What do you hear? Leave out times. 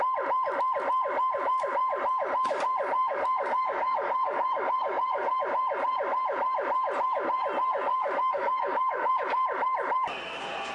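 Emergency siren in a fast yelp.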